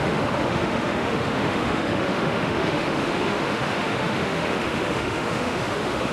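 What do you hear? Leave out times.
Ocean surf at the water's edge: waves washing up over the sand in a steady rush of foam.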